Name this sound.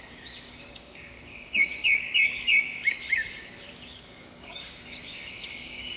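bird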